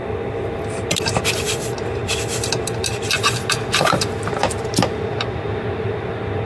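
Light clicks and scrapes of small parts being handled: insulated wires and a small DC power jack being fitted against a plastic enclosure, over a faint steady hum. The clicks come irregularly from about half a second in to past the middle, the sharpest one near the start.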